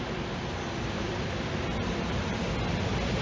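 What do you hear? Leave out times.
Freight train hauled by an EF510 electric locomotive approaching: a steady rushing rumble that grows gradually louder as it nears.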